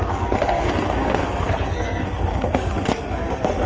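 Fireworks going off continuously, a dense stream of crackles and pops with a sharper crack about three seconds in.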